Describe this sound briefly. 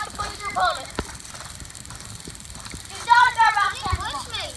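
Children's voices calling and shouting out now and then in short, high-pitched bursts, with quiet stretches between.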